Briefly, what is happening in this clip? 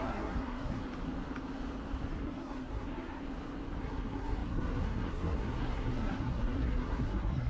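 Wind rumbling on a bike-mounted camera's microphone while riding downhill.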